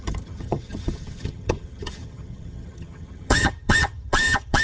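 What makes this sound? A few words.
air wrench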